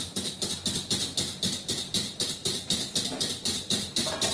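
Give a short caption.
Omelette eggs being beaten by hand with a whisk in a bowl.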